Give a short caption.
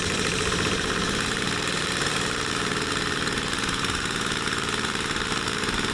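Kubota ZT155 walking tractor's single-cylinder diesel engine running steadily while pulling a trailer loaded with rice sacks through mud.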